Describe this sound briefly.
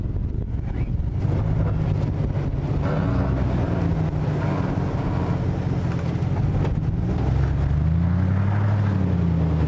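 Jeep Grand Cherokee WJ's engine revving up and down again and again under load as the 4x4 crawls over a steep dirt mound.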